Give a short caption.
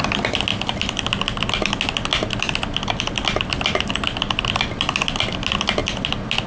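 Fast typing on a Stacked TKL layered-acrylic mechanical keyboard with lubed Gateron Milky Yellow switches: a rapid, continuous run of keystroke clacks that the builder calls deep and thocky.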